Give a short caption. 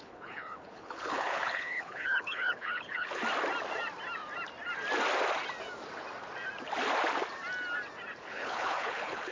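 Birds calling: a string of short, wavering calls again and again.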